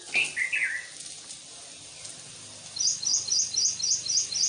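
A bird repeating a quick, even run of high chirps, about four a second, starting about three seconds in; near the start, a short falling call of three notes. A light knock near the start as onion slices drop into a dry steel kadhai.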